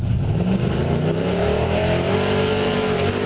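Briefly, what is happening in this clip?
Pickup truck engine revving up hard and held at high revs under heavy load as it drags a weight-transfer pulling sled.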